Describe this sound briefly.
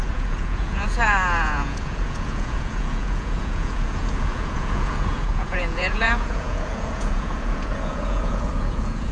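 Car cabin noise while driving: a steady low road and engine rumble.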